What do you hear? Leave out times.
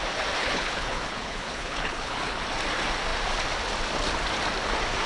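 Boats running at speed: steady rushing of hull spray and water with wind on the microphone.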